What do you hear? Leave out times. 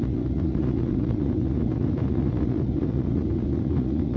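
Steady cabin noise inside a Boeing 737-800 in flight on descent: an even, loud rumble from its CFM56 turbofan engines and the airflow over the fuselage, heaviest in the low range, unchanging throughout.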